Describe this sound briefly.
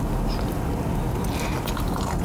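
A person chewing a mouthful of burger close to the microphone, with soft wet mouth clicks and smacks scattered through it.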